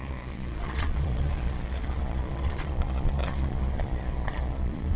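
Boat engine running with a steady low hum that grows stronger about a second in, with wind noise on the microphone and a few light knocks.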